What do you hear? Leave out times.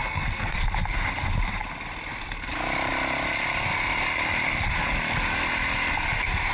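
Yamaha WR450F 450 cc four-stroke single-cylinder dirt bike engine revving up and down as it is ridden hard over rough off-road trail, with constant thumping from the terrain.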